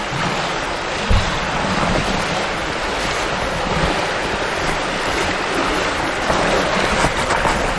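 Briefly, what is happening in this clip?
Steady rush of river water with wind buffeting the microphone, a few light knocks scattered through it.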